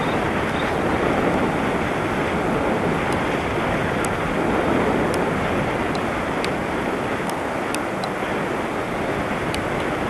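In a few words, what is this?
wind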